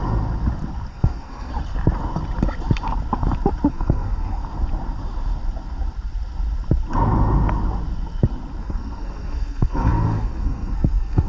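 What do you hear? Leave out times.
Scuba diver breathing underwater.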